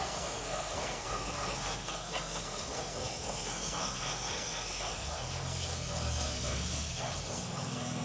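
Handheld steam cleaner jetting hot steam onto fabric car-seat upholstery: a loud, steady hiss, with a low hum underneath that grows stronger about five seconds in.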